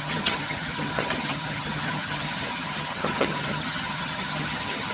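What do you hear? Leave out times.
A wooden spatula stirs chicken feet simmering in sauce in an aluminium wok, with a few short knocks against the pan.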